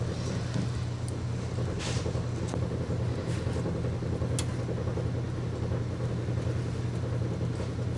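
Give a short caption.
A steady low hum, with a few faint short clicks scattered through it.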